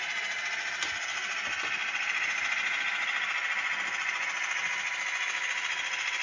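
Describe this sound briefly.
Model railway train running: a steady whirr from the electric motor of a model Dutch class 600 diesel shunter, with the running noise of a long train of about forty freight wagons on the track. The shunter is hauling the train as a pulling test.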